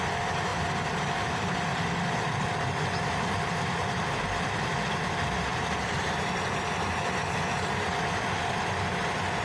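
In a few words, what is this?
engine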